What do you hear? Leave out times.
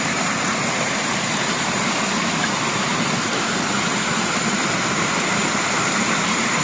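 Water running and splashing steadily down the small stone cascades of a man-made stream.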